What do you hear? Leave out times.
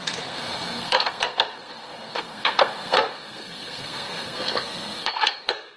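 Irregular metallic clicks and taps of a hand tool on the cover screws and casing of a Chaise Vega stationary engine as a crankcase cover is fitted and tightened.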